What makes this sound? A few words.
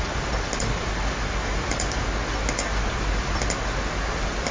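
computer mouse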